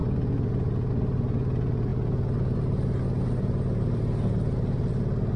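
Boat engine running steadily while the boat is under way, an even low drone with no change in speed.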